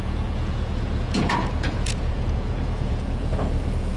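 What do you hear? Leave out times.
Pickup truck engine running steadily at idle, with a few sharp knocks and clunks as a vending machine is handled beside it.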